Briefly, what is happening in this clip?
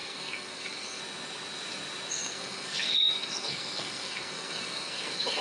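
Birds calling: short chirps scattered through.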